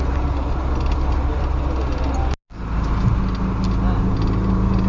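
Low road and engine rumble from a moving vehicle, heard from inside. It cuts out abruptly for a moment about halfway through, then returns as a steadier low engine drone.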